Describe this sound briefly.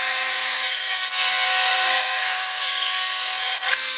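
Table saw running with a steady whine while its blade cuts into an upright wooden workpiece, in a run of short passes that each add a rasping burst of cutting noise.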